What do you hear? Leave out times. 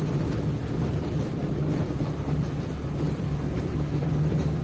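Engine of a moving vehicle running steadily at cruising speed, with road and wind noise, swelling and easing slightly as it goes.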